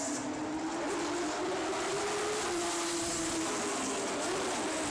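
Race car engines running hard at high revs, loud and continuous, their pitch drifting up and down as cars accelerate and pass.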